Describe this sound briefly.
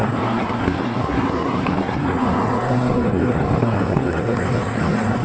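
Steady low rumble of the Challenger steam locomotive and its train moving away in the distance, mixed with wind on the microphone.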